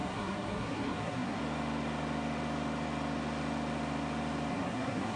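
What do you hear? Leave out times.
Kubota BX compact tractor's three-cylinder diesel engine running steadily at high throttle, about 3,100 rpm, while the loader hydraulics lift a heavy pallet load.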